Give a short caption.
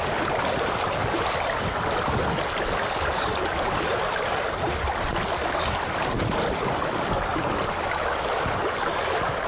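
Shallow river water rippling over stones in a steady rush.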